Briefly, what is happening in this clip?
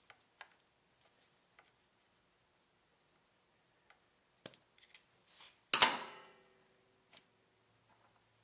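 Small metallic clicks and clinks of hand tools and 8 mm bolts as the oil filter cover is unbolted and pried off a Kawasaki KLR 650 engine. A quick run of ticks comes early.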